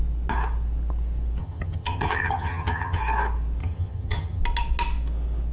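Metal spoon stirring a thick tomato and ketchup sauce in a glass measuring cup, with scattered clinks of the spoon against the glass as it presses lumps of powder into the liquid.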